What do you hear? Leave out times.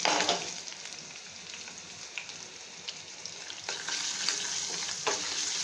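Ginger and garlic paste sizzling in hot white (vegetable) oil, stirred with a wooden spatula that scrapes across the pan.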